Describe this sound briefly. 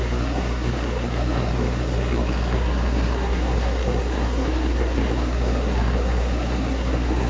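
Steady low electrical hum with a constant hiss underneath, unchanging throughout.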